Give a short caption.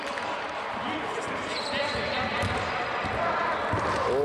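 Basketball bouncing on a hardwood court amid players' voices.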